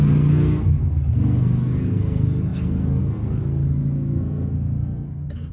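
A motor vehicle's engine running, loudest at the start and fading over the following seconds as it moves away, with a couple of faint clicks.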